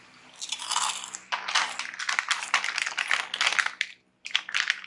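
Plastic snack bag crinkling as it is picked up and handled in both hands, in dense crackling bursts with a short pause near the end.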